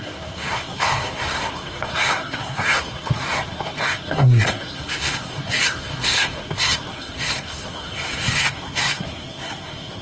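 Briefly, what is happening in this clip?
Metal screw base of a large glass light bulb scraping and clicking against a lampholder as it is twisted, in short irregular rasps: the thread is not catching.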